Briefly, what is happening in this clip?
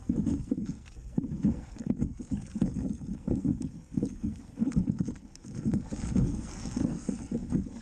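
Water slapping against a small kayak-like hull in quick, irregular low knocks, with wind buffeting the microphone.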